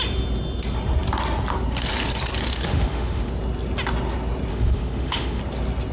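Zebra finches giving short, nasal chirping calls every second or so, singly and in quick pairs.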